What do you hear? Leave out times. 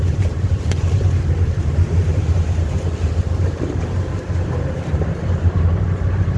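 Off-road 4x4 engine running at low speed on a dirt track, a steady low rumble with rustling and occasional knocks over it.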